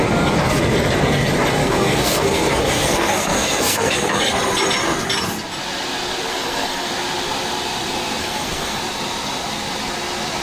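Steam-hauled train moving along the platform, its wheels clicking and its coaches rattling. About five and a half seconds in this gives way to a quieter steady hiss of steam from the standing LMS Black Five locomotive 5428.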